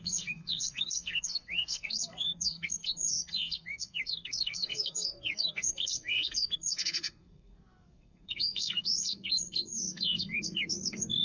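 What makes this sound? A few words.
canary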